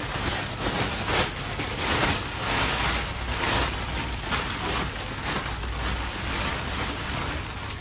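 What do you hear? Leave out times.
Thin plastic bags crinkling and rustling as they are handled and pulled open.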